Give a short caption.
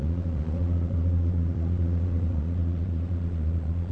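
A tour boat's inboard engine running steadily underway, a constant low drone, with water rushing past the hull.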